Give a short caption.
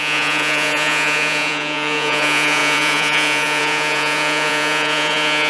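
DeWalt benchtop thickness planer running with a steady whine as a maple board is fed through, skimming off the old finish. The whine steps in pitch a few times.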